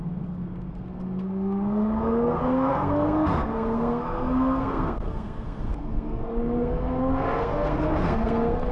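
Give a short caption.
Toyota GR Supra's turbocharged 3.0-litre inline-six with a catless Fi Exhaust valvetronic exhaust, heard from inside the cabin. It holds a steady note.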